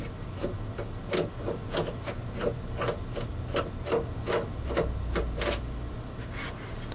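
Screwdriver turning a screw out of the top of a washing machine's control panel: a run of small metal clicks and ticks, about two a second, for several seconds.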